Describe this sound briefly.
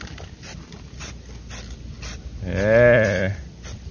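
Aerosol spray-paint can sprayed in short bursts, a faint hiss with brief sharp spurts.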